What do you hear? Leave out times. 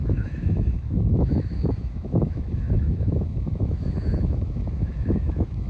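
Wind buffeting the microphone.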